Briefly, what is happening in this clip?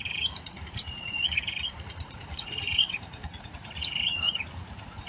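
Coucal nestlings begging.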